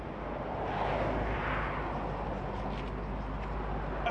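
Dodge Hellcat in motion: a steady rush of road and wind noise over a low rumble, growing louder through the first second and then holding.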